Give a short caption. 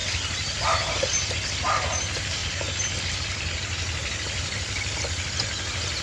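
Outdoor field ambience: a steady low hum.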